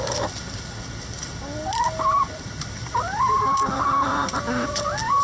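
Several chickens clucking and calling, their calls rising and wavering from about one and a half seconds in, ending in one long held call.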